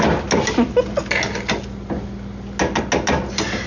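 A whisk beating thick porridge in a metal saucepan, a quick run of clacks and scrapes against the pan, a short pause about halfway, then more.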